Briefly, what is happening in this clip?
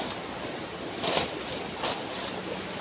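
A steady rushing noise.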